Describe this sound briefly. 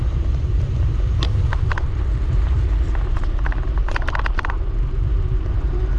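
Ride noise from a camera mounted on the handlebars of an Apollo Explore electric scooter: a steady low rumble of wind and road, broken by scattered clicks and rattles.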